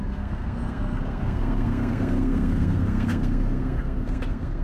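A car passing on the street, its tyre and engine noise swelling to a peak about halfway through and then fading.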